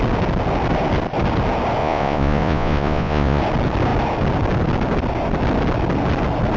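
Loud rushing of two passenger trains crossing at speed, about 110 km/h: the coaches of the train on the next track sweep close past the open door, with the rumble of wheels on rail and heavy wind buffeting the microphone. The other train has passed by near the end, leaving the recording train's own wind and wheel noise.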